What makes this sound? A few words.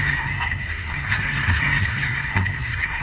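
water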